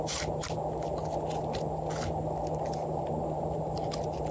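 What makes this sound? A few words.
slime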